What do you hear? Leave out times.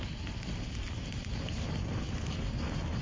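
Wood fire burning high in a steel brazier: scattered sharp crackles and pops over a steady low rush of flame.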